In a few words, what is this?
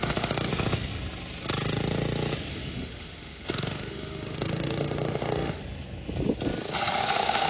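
small engine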